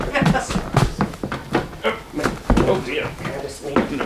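Scattered voices and a few thumps as one performer clambers onto another's back on stage, a knock about a second in and a heavier thump near the end.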